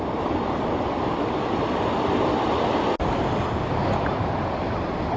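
Surf washing onto a sandy beach: a steady rush of waves, broken by a momentary dropout about three seconds in.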